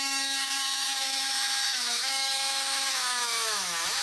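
Oscillating multi-tool cutting through a pressure-treated wooden stair stringer, with a steady high buzz. Its pitch dips briefly about two seconds in and sags lower near the end as the blade bites into the wood.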